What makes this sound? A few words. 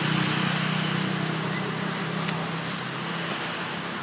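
vehicle engine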